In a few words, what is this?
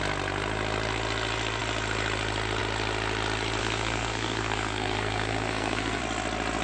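tractor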